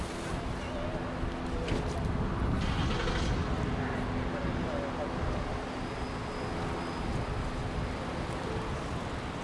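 Steady low hum of an idling vehicle, with faint indistinct voices.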